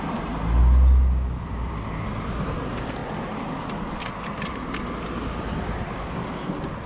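Steady street traffic background, with a brief loud low rumble about half a second in and a few light clicks near the middle.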